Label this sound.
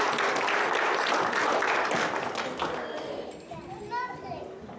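applause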